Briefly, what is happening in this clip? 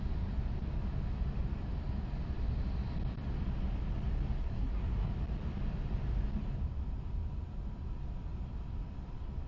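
Cabin running noise of a JR East E6 series Shinkansen cruising at about 309 km/h.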